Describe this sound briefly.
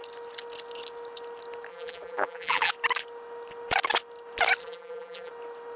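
Small bench vise set down and the shifter mechanism's metal parts handled and fitted into its jaws: scattered knocks and clicks over a faint steady hum.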